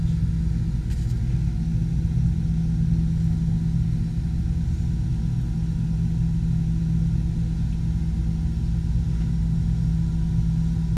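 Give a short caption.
Steady low mechanical hum inside an enclosed Ferris wheel gondola, with a constant low tone and a faint higher whine that stay level throughout.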